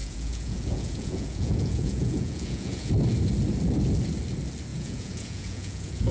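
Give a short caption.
Heavy rain pouring steadily onto pavement, a constant hiss.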